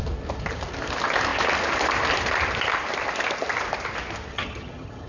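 Audience applauding, the clapping building about a second in and dying away near the end.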